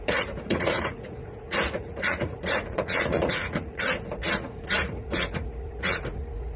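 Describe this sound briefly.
A screwdriver driving number 6 self-tapping screws by hand into a metal panel. Scattered clicks and scraping come first.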